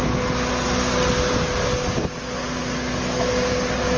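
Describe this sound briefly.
Bobcat T650 skid steer's Kubota V3307 3.3-litre four-cylinder turbo diesel running steadily, with a steady droning tone over the engine noise.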